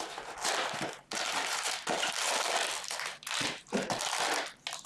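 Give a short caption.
Foil wrappers of Bowman Draft Jumbo baseball card packs crinkling and tearing as packs are opened and handled.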